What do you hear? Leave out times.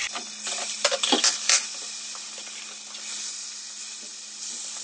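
Marinated chicken pieces sizzling in hot oil in a frying pan.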